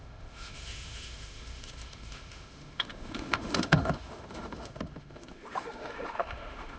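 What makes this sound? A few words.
kayak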